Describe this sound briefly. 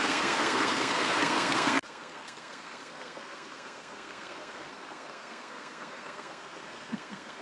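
Small woodland stream spilling over a low rocky cascade, a steady rush of water.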